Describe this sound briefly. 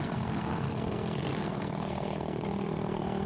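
Off-road vehicle engines, the quads and three-wheelers of a sand drag, running and revving.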